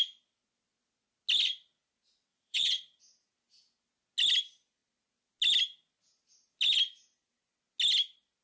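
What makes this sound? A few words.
budgerigar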